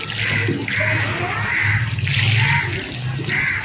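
Dry, dusty grit and powder poured in a stream onto a wet slurry puddle, landing and settling in it.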